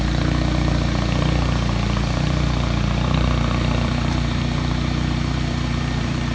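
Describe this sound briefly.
Sino Star S9 touchless car wash machine running on a car, a steady mechanical hum with the hiss of its spray.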